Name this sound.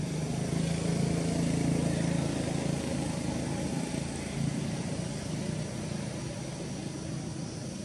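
vehicle engine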